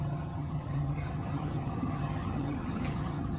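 A steady low rumble, like an engine or traffic nearby, with faint scratches of a pencil writing on paper.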